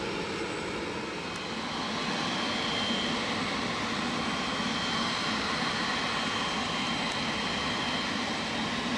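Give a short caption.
Boeing 777-300ER's GE90 turbofan engines running at low power while taxiing, a steady jet whine and rush.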